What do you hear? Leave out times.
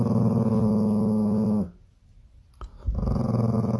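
Small dog growling in two long, steady growls.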